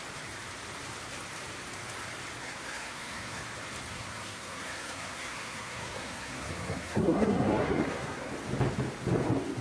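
Steady rain falling on trees and the roof, then thunder rumbling in about two-thirds of the way through, swelling twice before it dies away.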